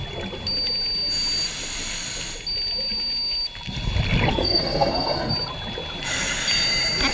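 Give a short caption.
Scuba diver breathing through a regulator, heard underwater.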